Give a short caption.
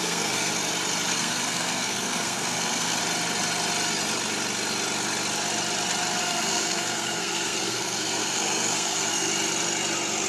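Small gas engine of a portable band sawmill running steadily at cutting speed as the saw goes through the log.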